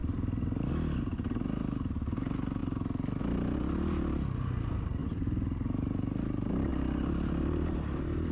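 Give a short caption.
A vehicle engine running steadily while driven over rough ground, with some clatter.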